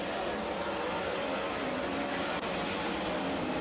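Several 410 sprint cars' V8 engines running at race speed around a dirt oval, a loud steady blare whose pitch wavers as the cars go through the turns.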